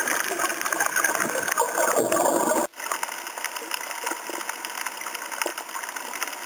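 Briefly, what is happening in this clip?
Underwater sound picked up by a snorkeler's camera: a hiss of water with dense crackling throughout.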